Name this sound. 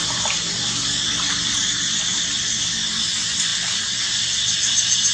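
insects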